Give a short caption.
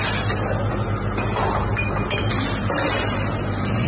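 Glass-bottle filling and labelling line running: scattered clicks and clinks of bottles and machine parts over a low machine hum.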